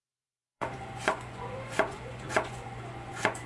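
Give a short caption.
Knife chopping food on a cutting board.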